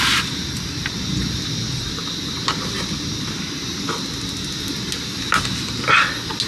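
Insects chirring steadily, with a short rustle near the start and a few sharp clicks and a brief scrape in the second half. The clicks and scrape are a tight plastic screw cap on a carton of vegetable stock being twisted open.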